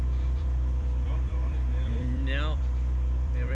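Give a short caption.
A boat's motor running steadily under way, giving a loud, unchanging deep drone with a hum of steady tones above it.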